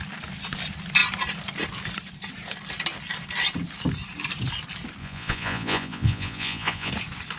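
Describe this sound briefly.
Scattered knocks, scrapes and crackling of rocks and broken concrete slabs being broken up and worked loose by hand to reach a mud crab's hole, over a steady low hum.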